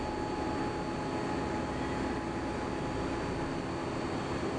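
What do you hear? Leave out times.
Berardi ALTS130 C horizontal/vertical machining center running under power: a steady mechanical hum with several constant whining tones, unchanging throughout.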